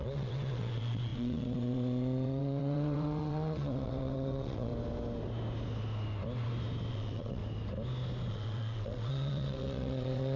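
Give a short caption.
Triumph Street Triple S 660's three-cylinder engine running through an SC Project aftermarket exhaust, heard from the rider's seat while riding. It accelerates several times, its pitch climbing in steps and dropping back at each upshift, with steadier cruising stretches between.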